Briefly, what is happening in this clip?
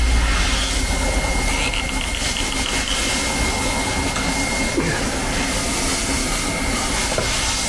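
Steady mechanical hiss with one even high whine from a running inverter spot welder and its water-cooling unit.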